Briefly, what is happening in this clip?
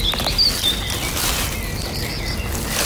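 Dry fallen leaves and forest litter rustling and crackling as a hand digs around and pulls porcini mushrooms from the ground, with short bird chirps at intervals.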